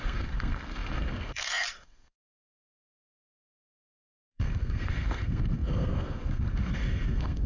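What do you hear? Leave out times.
On-bike action-camera sound of a mountain bike climbing a rocky gravel trail.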